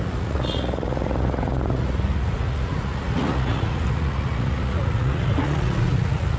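Steady road traffic: engines of passing vehicles running with a continuous low rumble, and a brief high-pitched tone about half a second in.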